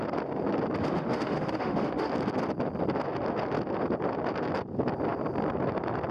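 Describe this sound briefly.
Steady wind noise buffeting the microphone over the even running of a boat's engine.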